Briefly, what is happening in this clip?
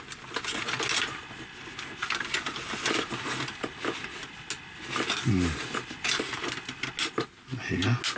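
Hard plastic parts of a hydraulic robot arm kit clicking and rattling as they are handled and pushed into the plastic frame, with many short sharp clicks. A voice speaks briefly now and then.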